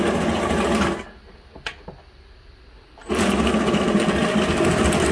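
Geared electric track motors of an RC-converted Bruder Cat bulldozer running as it pivots in place on a tabletop. They run for about two seconds, go quiet for about two seconds apart from a single click, then start running steadily again.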